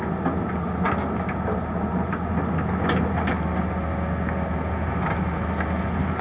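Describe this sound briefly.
Tata Hitachi tracked excavator's diesel engine running steadily under load while its bucket digs and scrapes at rock, with scattered knocks and clanks of stone and steel.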